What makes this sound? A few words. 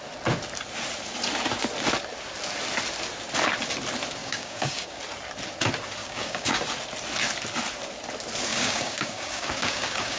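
knife chopping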